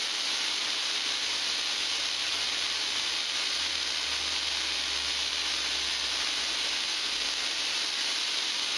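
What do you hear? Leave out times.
Home-built spark-gap Tesla coil, fed by a 9 kV 30 mA transformer, running continuously: a steady hiss from its static spark gap firing and sparks streaming off the aluminium-duct toroid top load.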